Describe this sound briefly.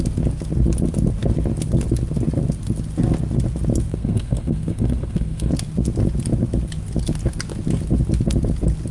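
Firecrackers crackling and popping in rapid, irregular succession over a low rumble.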